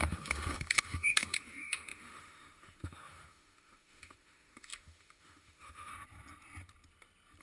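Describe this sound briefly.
Inline hockey play on a concrete rink heard from a goalie's helmet camera: skate wheels rolling and scraping, with sharp clacks of sticks and puck.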